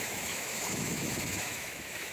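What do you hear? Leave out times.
Water washing and splashing along a sailboat's hull, with wind buffeting the microphone. It is a steady rush that swells louder several times.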